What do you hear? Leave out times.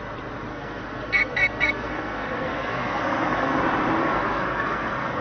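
Street traffic noise.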